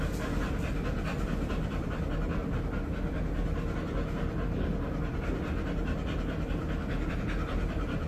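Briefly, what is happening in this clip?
Yellow Labrador retriever panting hard, a steady run of quick open-mouthed breaths that breaks off briefly a couple of times.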